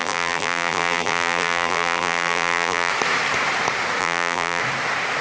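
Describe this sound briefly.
Audience applauding.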